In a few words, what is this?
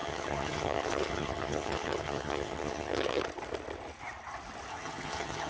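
bicycle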